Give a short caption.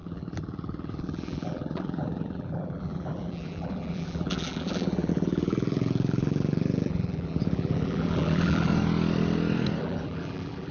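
Motor vehicles passing close by on the road.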